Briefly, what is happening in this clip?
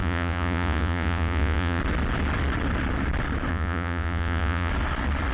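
Motorcycle riding steadily at road speed: a loud, constant rush of wind on the bike-mounted microphone mixed with engine and road noise, with no marked change in speed.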